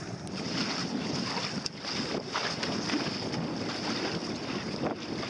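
Small sailboat under sail: wind buffeting the microphone and water rushing along the hull in a steady noisy wash, with a few brief splashes.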